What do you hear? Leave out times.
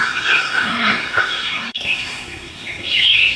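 Several wild birds singing in the early morning.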